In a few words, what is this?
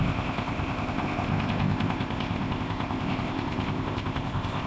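diesel engine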